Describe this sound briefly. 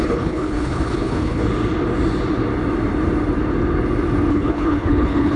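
Seoul Subway Line 5 train running, heard from inside the passenger car as it pulls away from the station.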